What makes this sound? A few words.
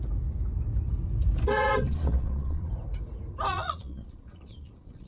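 car horn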